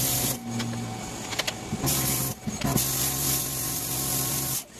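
Plasma cutter cutting a metal sheet along a straightedge: a loud, even hiss over a steady low hum, broken by short pauses about every second or so.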